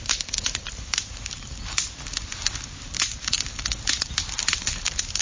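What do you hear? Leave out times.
Wood campfire burning under a cooking pot, crackling steadily with frequent sharp pops and snaps over a low rumble of flame.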